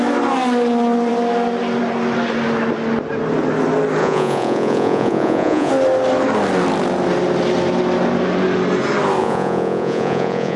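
Several racing cars running at full speed past the trackside, their engines one after another, each engine note dropping in pitch as it goes by.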